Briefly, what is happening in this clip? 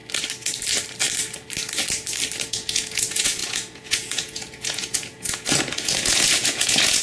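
Crinkling of a Magic: The Gathering booster pack's foil wrapper as it is handled and torn open, in several rustling bursts.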